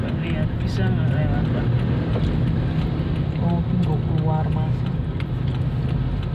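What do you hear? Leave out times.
Car driving along a road, its engine and tyres making a steady low hum.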